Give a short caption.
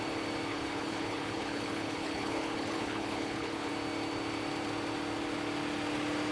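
Indy-style open-wheel race car engine running at steady high revs, heard from the cockpit at speed.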